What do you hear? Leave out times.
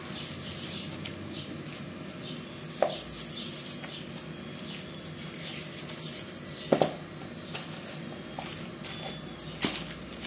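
Kitchen knife cutting raw chicken held in the hand, with many small clicks of the blade through flesh and skin and a few sharper knocks spread through.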